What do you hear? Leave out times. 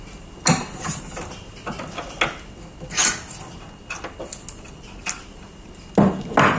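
Small steel parts of a Marksman dart pistol, tubes and a rod, clinking and tapping against each other and a steel bench vise as they are handled.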